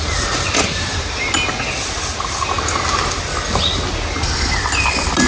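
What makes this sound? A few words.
tableware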